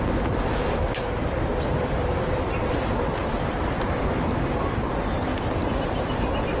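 Small wood campfire of split kindling burning with a faint steady hiss, and one sharp pop from the burning wood about a second in, with a smaller one later.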